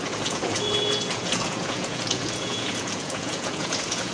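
Thick masala gravy bubbling and spitting in a steel kadai: a steady hiss dotted with many small pops.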